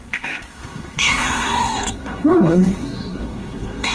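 Calico cat meowing to beg for food: two long, high, thin meows held at a steady pitch, one about a second in and another starting near the end. A brief, lower-pitched vocal sound comes between them.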